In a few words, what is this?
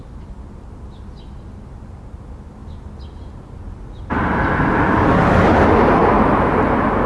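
car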